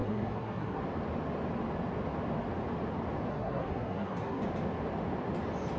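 Inside a Joban Line rapid commuter train as it pulls into a station: a steady rumble and rush of wheels on rail and running gear. Near the end come a few sharp clicks and a brief high squeak.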